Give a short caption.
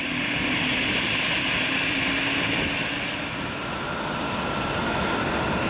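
Jet engines of an Airbus A321-211 airliner (CFM56) running loud as it moves along the runway.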